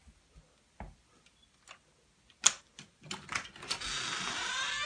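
A front door being opened by hand: a series of small clicks and knocks from the lock and latch, a sharper click about two seconds in, then a steady hiss for the last second and a half as the door swings open.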